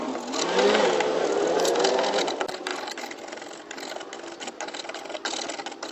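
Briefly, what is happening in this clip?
Metal scraper pushed along a pine dresser top, lifting stripper-softened, bubbled layers of old paint: a run of short crackly scraping clicks over a faint steady hum. A wavering pitched sound.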